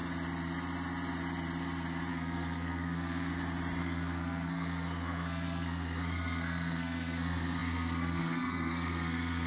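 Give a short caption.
Engine of a tracked Altec aerial lift running steadily as the machine crawls along on its rubber tracks.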